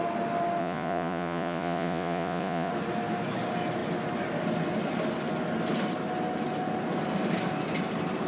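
Inside a moving city bus: steady engine and road drone with a thin whine held on one pitch, which steps slightly higher near the end, and a few brief rattles.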